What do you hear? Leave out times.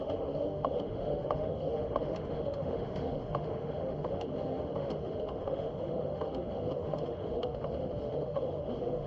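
Steady ride noise from a bicycle-mounted camera rolling along a paved path: tyre rumble and wind on the microphone.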